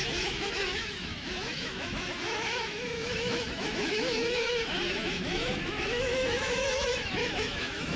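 Several 1/8-scale RC off-road buggies racing together, their motors overlapping and constantly rising and falling in pitch as they accelerate and brake around the track.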